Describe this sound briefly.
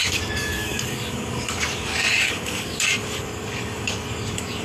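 Metal ladle knocking and scraping against a metal cooking pot and a plate while boiled okra is scooped out, in scattered clinks and clicks.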